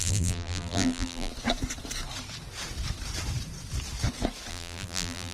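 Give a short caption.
Wood campfire burning, with scattered crackles and pops over a steady low rumble.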